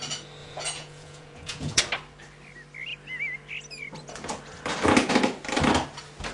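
Stacked china plates and cutlery clinking and rattling as they are handled and carried, loudest in two clatters about four and a half and five and a half seconds in. A small bird chirps a few times in the background.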